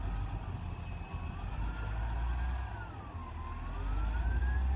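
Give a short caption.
Caterpillar wheel loader's diesel engine revving up and down as it works, scooping sand and tipping it into a dump truck, with a whine that glides up and down in pitch several times.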